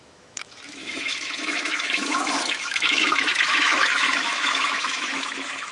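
Toilet flushing behind a closed bathroom door: a click of the handle, then rushing water that builds over about two seconds, runs loudly, and starts to ease off near the end.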